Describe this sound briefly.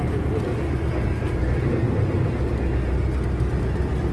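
Small wooden boat's engine running steadily.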